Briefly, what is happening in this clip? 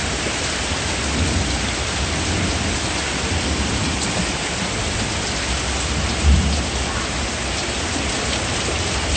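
Heavy rain pouring down steadily.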